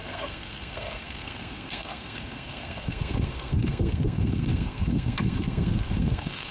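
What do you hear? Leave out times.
Bread toasting in a small frying pan on a compact gas camp stove.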